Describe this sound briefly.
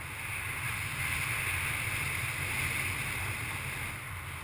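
Airflow rushing over a paraglider pilot's harness-mounted camera in flight.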